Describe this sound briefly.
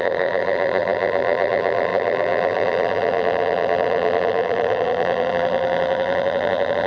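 Radio-controlled Liebherr 741 model bulldozer driving, a steady mechanical whine from its drive.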